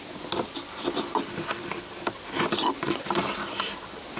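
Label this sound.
handling noise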